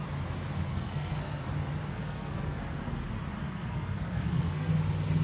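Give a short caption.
Low running of a road vehicle's engine.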